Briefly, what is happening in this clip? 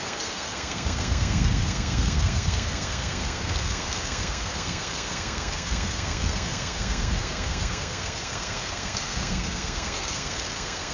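Steady hiss of rain.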